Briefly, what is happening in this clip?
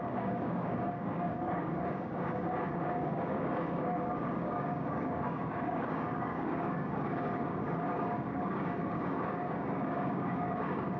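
1917 Minneapolis 40-80 tractor's freshly rebuilt engine being rolled over by a flat belt on its belt pulley. The machinery makes a steady running sound with a constant high whine over it.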